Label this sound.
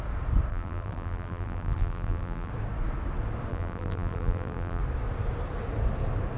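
wind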